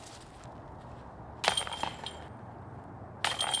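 Metal chains of a disc golf basket jingling and clinking twice: once about one and a half seconds in, lasting under a second, and again shortly before the end.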